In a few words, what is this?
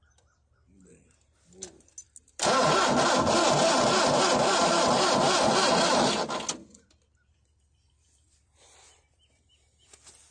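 tractor starter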